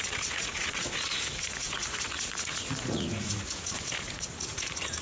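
Winged termites pouring onto a woven bamboo tray and being spread by hand: a dense crackly rustle of many small clicks. A short call with a falling pitch cuts in about two and a half seconds in.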